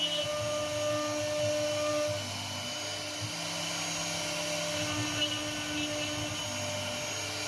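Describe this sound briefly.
Air-cooled CNC router spindle running as its bit carves a floral relief into a wooden board.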